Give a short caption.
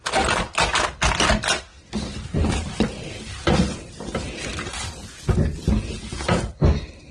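Gloved hands packing ground-meat mixture into a foil-lined metal loaf pan: irregular crinkling of the aluminium foil and the plastic gloves.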